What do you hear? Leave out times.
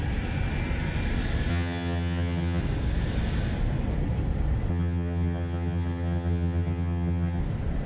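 Steady low rumble of a car driving, engine and tyre noise on the road.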